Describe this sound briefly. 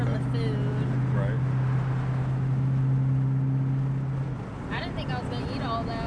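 Cabin drone of a 2020 Dodge Charger Scat Pack's 6.4-litre 392 HEMI V8 cruising at a steady road speed, over tyre and road noise.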